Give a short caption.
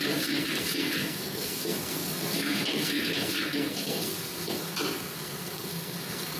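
Metal ladle scraping and clinking against a carbon-steel wok as fried rice is stir-fried and sizzles, over a steady rushing background. The ladle strokes come in quick bouts.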